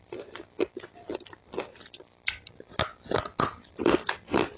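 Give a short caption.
Close-miked chewing of water-soaked white slate stone: many crisp crunches in quick succession as the soft stone is bitten and ground between the teeth.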